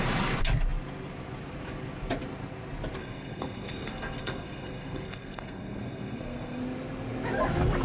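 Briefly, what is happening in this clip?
New Holland T5.95 tractor engine running steadily, loud through the open cab door.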